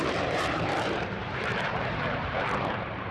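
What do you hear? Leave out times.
Fighter jet engines thundering through a series of airshow passes. First an F-16 in afterburner.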